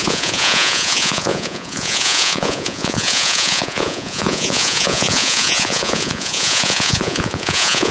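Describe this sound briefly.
A Klasek 'Best price' 200-shot, 30 mm firework cake (C2003BP/C) firing. For the first two-thirds there is a rapid, unbroken stream of shots and bursts.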